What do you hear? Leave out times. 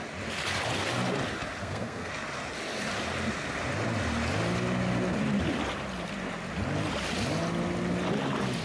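Jet ski engine running hard on the water, its pitch rising and falling again and again as the throttle is worked through turns, over the hiss of water spray.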